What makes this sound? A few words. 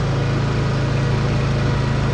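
lawn mower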